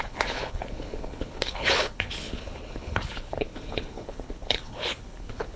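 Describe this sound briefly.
Close-miked eating sounds: a mouth chewing and smacking on soft cream cake, with small clicks and taps as the fork cuts in and is brought to the mouth.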